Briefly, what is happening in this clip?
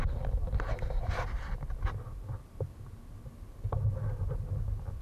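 Low rumbling thumps with many small scattered knocks and clicks as a large carp is handled in a landing net on the bank.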